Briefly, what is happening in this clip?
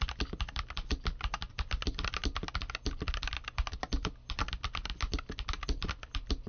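Fast, continuous typing on a NuPhy Halo75 75% mechanical keyboard with Rose Glacier switches and PBT double-shot keycaps, run stock with stabilizers that still need tuning. The keystrokes come in a dense stream.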